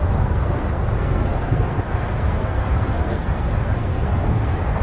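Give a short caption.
Long freight train of container cars rolling past in a steady rumble of wheels on rail.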